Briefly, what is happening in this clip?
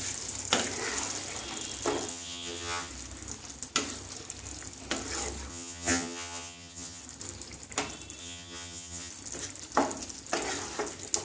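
Yogurt cauliflower curry sizzling in a non-stick kadai, a steady hiss.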